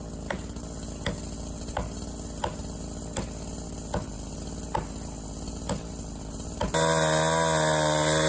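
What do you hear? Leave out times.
Two-stroke chainsaw cutting into a tree trunk at full throttle, its pitch sagging and recovering again and again as the chain bites.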